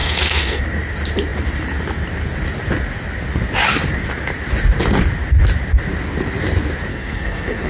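Soft rustling of a cotton T-shirt and its plastic packaging being handled and unfolded. There is a brief louder rustle at the start, then scattered faint rustles and light ticks.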